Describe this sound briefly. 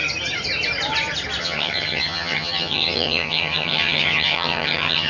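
Many caged green leafbirds (cucak ijo) singing at once: a dense, unbroken mass of rapid overlapping chirps and trills, steady in level.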